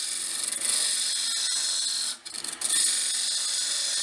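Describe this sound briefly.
Robert Sorby hollowing tool cutting inside a sycamore hollow form spinning on a wood lathe: a loud, steady hissing scrape as the tool is worked backwards and forwards.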